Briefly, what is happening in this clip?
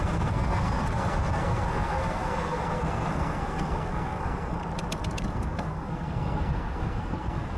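Wind buffeting a bike-mounted camera's microphone while an e-bike rides steadily along a tarmac lane, with road noise from its fat tyres. It stays loud throughout, strongest in the low rumble.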